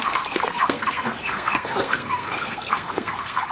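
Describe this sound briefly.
A flock of six-week-old Ross 308 broiler chickens clucking steadily, with many short calls overlapping throughout and frequent light clicks among them.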